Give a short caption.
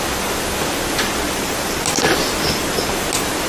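Computer mouse clicking now and then, a dozen or so short clicks with some in quick pairs, over a faint room hiss.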